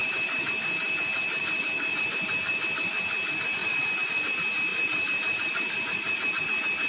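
Electric blender motor running steadily with a constant high whine as soybean oil is added a little at a time, emulsifying egg and oil into mayonnaise.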